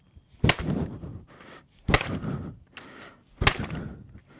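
Three sharp metallic strikes about a second and a half apart, each with a short ring after it, as a bearing puller clamped on a GM 4T40E/4T45E transaxle stub shaft is worked to free the shaft from the CV axle.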